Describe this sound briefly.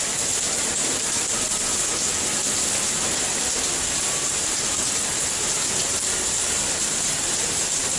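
A steady high hiss with many small ticks scattered through it, much like rain on a surface.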